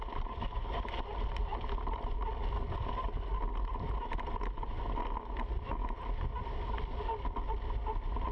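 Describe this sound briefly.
Mountain bike riding fast down a dirt trail, heard from a handlebar-mounted camera: constant wind rush on the microphone and tyres rolling over dirt, with a steady hum underneath and frequent small clicks and rattles from gravel and the bike.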